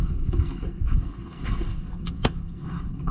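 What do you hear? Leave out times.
Boat noise on a bass fishing boat: a steady low rumble with several sharp clicks and knocks scattered through it.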